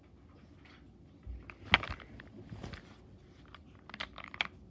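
Hard plastic toy-train parts being handled: a sharp click about two seconds in, some rustling just after, and a quick run of small clicks near the end.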